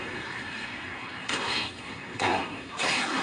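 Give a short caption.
Metal spatula stirring chicken in a black kadai, scraping and clinking against the pan over a steady sizzle of frying.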